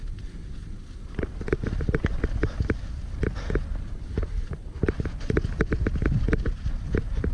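Hardtail mountain bike descending a muddy dirt trail at speed: a steady low rumble of tyres and wind with an irregular clatter of the bike rattling over bumps.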